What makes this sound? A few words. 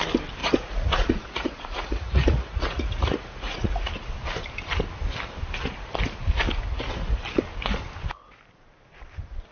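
footsteps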